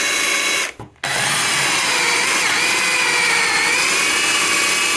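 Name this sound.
drill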